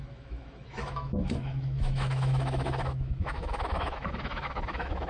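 Cloth towel rubbing back and forth over the RV roof in two long wiping spells, cleaning the surface before the antenna is stuck down. A few sharp knocks come between one and two seconds in.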